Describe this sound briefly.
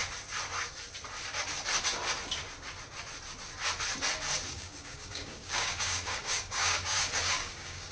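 Red scrubbing pad rubbed quickly back and forth over the wet ceramic top of a toilet bowl, which is coated in toilet cleaner. The scrubbing comes in several bouts of rapid strokes, with short pauses between them.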